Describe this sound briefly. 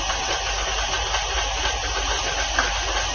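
KitchenAid Classic stand mixer running steadily, its beater creaming margarine and sugar in a stainless steel bowl.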